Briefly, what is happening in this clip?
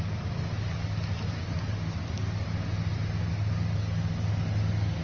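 Helicopter running, a steady low rumble of engine and rotor.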